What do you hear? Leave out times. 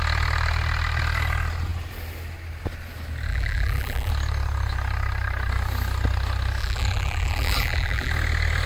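Motorcycle engine running while riding across sand, with a low rumble of wind on the microphone.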